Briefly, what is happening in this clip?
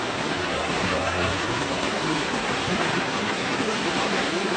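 Steady rushing and splashing of water churning up in a strong boil against the edge of the ice.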